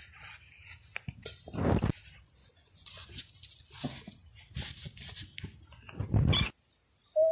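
Cat eating a scrap of meat: faint, intermittent scratchy chewing, with two louder rustles about two and six and a half seconds in. A short single-pitched tone sounds near the end.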